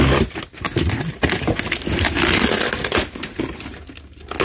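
Packaging rustling and crinkling as items are handled and unpacked from boxes, with a few short knocks.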